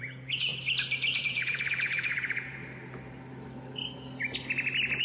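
Songbirds singing: a phrase of quick chirps ending in a fast trill, then after a short pause another run of rapid repeated notes. A faint low steady hum underneath.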